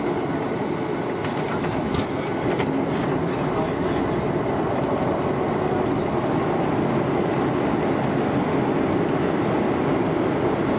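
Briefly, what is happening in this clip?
Cabin noise of a Boeing 737-800 touching down and rolling out: a loud, steady rush of engines, airflow and wheels on the runway.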